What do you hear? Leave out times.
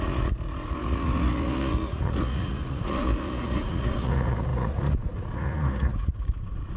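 Motocross bike engine revving hard and falling off again and again as the rider accelerates, shifts and backs off through the corners of a dirt track. Heavy wind buffeting and clatter from the bike's bouncing over the bumps go with it on the handlebar-mounted camera's microphone.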